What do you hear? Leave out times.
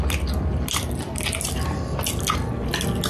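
Close-miked eating sounds: chewing, biting and mouth smacks from people eating spicy fried chicken legs and chowmein noodles. Many short sharp clicks are scattered through it.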